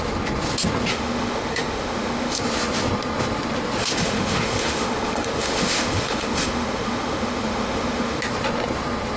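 Sharp, irregularly spaced clicks from a 2 kV surge tester firing pulses into a Mastech MS8261 multimeter, the loudest about half a second in and about three and a half seconds in. A steady hum of bench equipment runs underneath.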